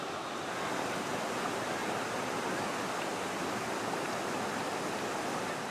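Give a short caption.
Steady rush of flowing creek water.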